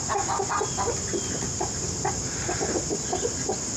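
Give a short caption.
Domestic hens clucking in short, repeated notes, the excited group chatter around a hen laying an egg.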